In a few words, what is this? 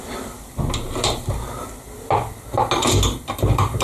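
hand tool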